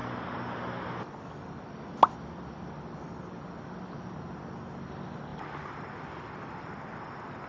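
A single sharp plop on the water about two seconds in, over a steady low background hum.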